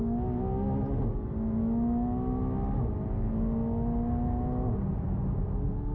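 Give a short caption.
Sports car engine accelerating hard through the gears, heard from inside the cabin.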